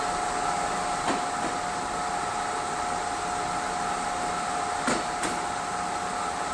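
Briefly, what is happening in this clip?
Passenger coach of a Mugunghwa-ho train running along the track, heard from inside the car: a steady hum with two held tones, broken by irregular clacks and knocks of the wheels over rail joints and points.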